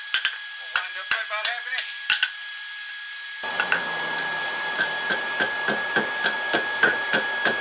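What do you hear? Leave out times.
Hand hammer striking a hot 3/8-inch steel bar on an anvil to flatten it.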